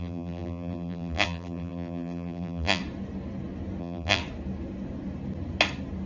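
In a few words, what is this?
metronome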